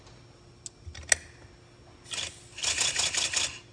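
Accucraft Ruby live-steam locomotive chassis test-running on air fed through a hose, as a check of its piston-valve timing. A sharp click a little over a second in, then a short hiss and about a second of rapid, even chuffing from the cylinders.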